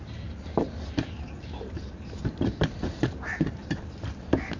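Close-up mouth sounds of chewing pork curry meat: irregular wet smacks and clicks, several a second at times, over a low steady hum.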